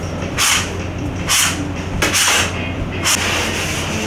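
Round metal pastry cutter being pressed and twisted through a floured pastry sheet onto the bench: a short scraping hiss about once a second, with a steady low hum underneath.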